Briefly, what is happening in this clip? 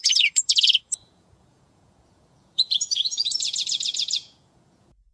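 European goldfinch of the 'Major' race singing.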